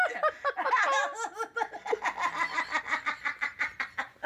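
A man laughing hard, breaking into a long run of quick, even ha-ha-ha pulses, about five or six a second, from about a third of the way in.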